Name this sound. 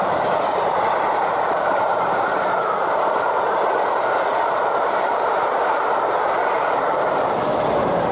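steam train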